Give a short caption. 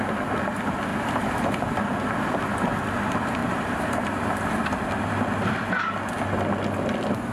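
Supercharged 6.2-litre V8 of a Dodge Charger SRT Hellcat Redeye running with a deep rumble.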